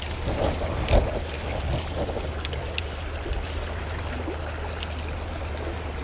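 Shallow creek water running steadily, with a constant low rumble underneath and a light knock about half a second in.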